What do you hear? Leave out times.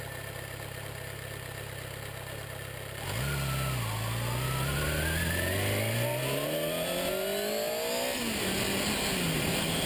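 Sport motorcycle engine running with a low, steady note.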